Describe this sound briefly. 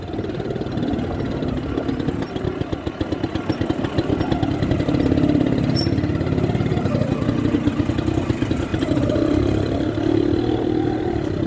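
Motorcycle engine running steadily while being ridden at low speed.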